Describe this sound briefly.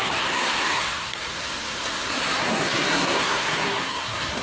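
Surf washing up over the wet, shell-strewn sand.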